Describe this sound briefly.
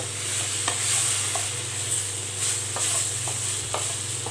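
Brinjals, tomatoes and spice powders sizzling in oil in a kadai as they are stirred and sautéed with a wooden spatula, with a few light clicks of the spatula against the pan.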